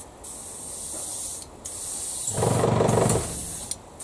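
An airbrush giving one short burst of spray, about a second long, a little past halfway, over a steady faint hiss. It is a test spray to check that the thinned flat yellow acrylic flows.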